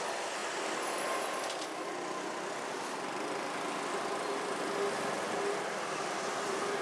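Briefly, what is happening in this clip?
Steady road traffic noise from passing vehicles, with a faint engine hum under it.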